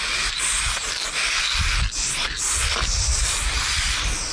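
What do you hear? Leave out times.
Aerosol spray paint can hissing in repeated spurts as outlines are sprayed onto a concrete wall, with irregular low rumbles on the microphone.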